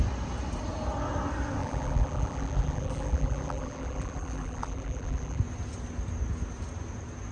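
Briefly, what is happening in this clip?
Low steady background rumble with a faint steady high tone above it.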